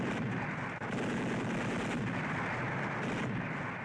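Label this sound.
gunfire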